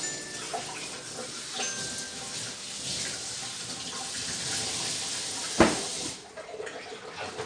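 Steady rush of running water, with a single sharp knock about five and a half seconds in, after which the water stops.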